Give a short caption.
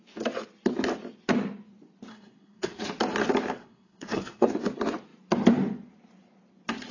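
Round metal cable-grommet cap rattling and clattering against a wooden desk and its cable hole, in a run of short bursts with silent gaps between them.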